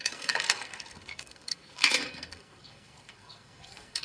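Raw quail eggs clinking against one another and the steel bowl, in two short bursts of light clicks about a second and a half apart.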